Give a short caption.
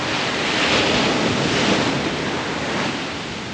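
Ocean waves breaking on a shore.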